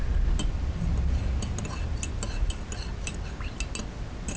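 Close-miked ASMR clicks: a dozen or so sharp little ticks at irregular intervals, over a low rumble in the first second.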